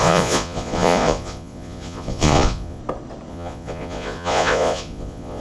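Handling of a long cardboard box and a plastic-wrapped rolled canvas: rustling and sliding as the roll is drawn out, with one sharp knock about two and a half seconds in and more rustling near the end.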